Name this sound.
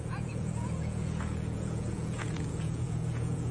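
car engine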